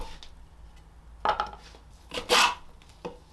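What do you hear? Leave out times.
Hand plane taking quick strokes across a quartersawn jacaranda blank. The strokes come in two runs.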